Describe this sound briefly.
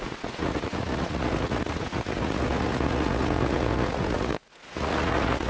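Static hiss with a low buzz from an analog FPV video receiver's audio channel.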